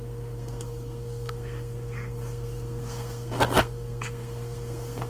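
A steady low electrical-type hum, with a few sharp clicks and knocks: a cluster about three seconds in and several more near the end.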